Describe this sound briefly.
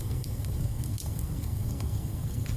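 Wood fire burning in a fireplace: a steady low rumble of flames with scattered sharp crackles and pops from the burning logs.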